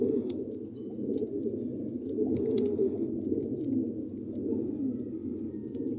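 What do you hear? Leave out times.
Pigeons or doves cooing on and on in a steady low murmur.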